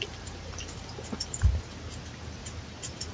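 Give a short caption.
A cat licking at the sipper tube of a gerbil water bottle, making faint, irregular clicks.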